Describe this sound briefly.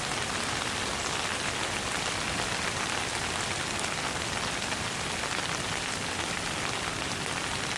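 Steady rainfall: a dense, even hiss of rain with the odd single drop tapping out above it.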